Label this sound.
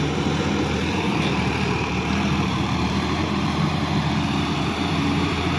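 tractor engine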